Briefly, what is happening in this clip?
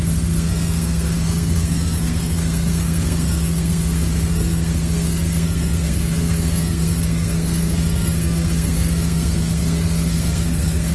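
High-speed passenger ferry's engines running at cruising speed: a loud, unchanging drone with a strong low hum.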